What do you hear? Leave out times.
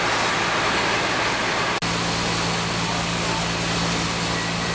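Fire truck engine running steadily at the scene, a constant low hum under a loud noisy rush.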